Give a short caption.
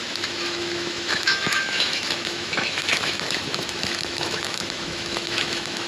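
Crackling and sizzling of cooking over a wood fire: irregular sharp pops over a steady hiss, with a few brief higher-pitched sounds.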